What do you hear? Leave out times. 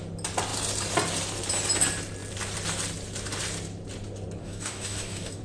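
Plastic piping bags being handled on a kitchen counter: crinkling and rustling in irregular short bursts, with a few light clinks against a glass, over a faint steady low hum.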